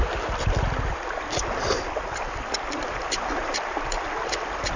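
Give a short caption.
Outdoor background noise: a steady hiss.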